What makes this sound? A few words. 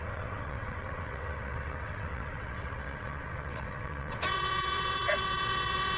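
warning buzzer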